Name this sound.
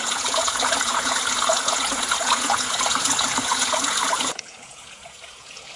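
trickling water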